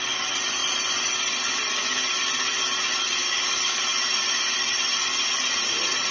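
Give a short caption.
Metal lathe running and boring out the inside of a motorcycle brake hub: a steady machine noise with a constant high tone.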